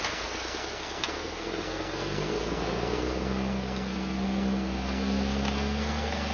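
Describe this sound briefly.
Dump truck's diesel engine pulling as the truck creeps forward with its bed raised, crush-run gravel pouring out of the tailgate with a steady rattling hiss.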